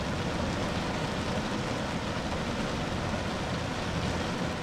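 Rain falling steadily on a car roof: an even, unbroken wash of sound, heaviest in the low end.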